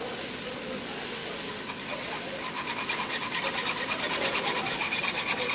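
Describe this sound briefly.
Hand hacksaw cutting a metal bar clamped in a bench vise.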